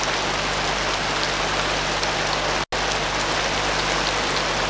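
Steady rain falling on rainforest foliage and puddled ground, with scattered separate drops ticking through the hiss. The sound cuts out for an instant about three seconds in.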